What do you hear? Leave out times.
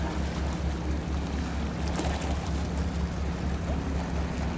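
Passenger ship's diesel engine running as the boat passes close by: a low, steady pulsing throb with a hum above it, against wind and water noise.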